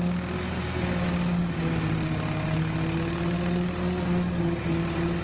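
Diesel tractor engine running at a steady speed, heard close to its vertical exhaust stack.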